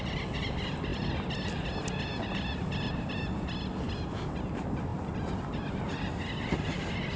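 Outdoor ambience: birds chirping and chattering rapidly over a steady low rumble.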